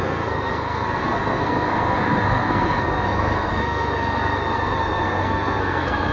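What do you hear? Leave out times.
Motorcycle engine running as the bike rides along, heard from on board.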